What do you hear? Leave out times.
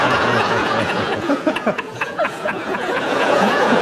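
Studio audience and panel laughing hard: a dense, continuous mass of many people laughing at once.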